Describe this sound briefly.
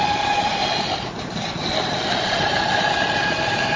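Bandsaw running and cutting through a thick wooden plank: a steady hum with a whining tone that swells and fades as the blade works through the wood.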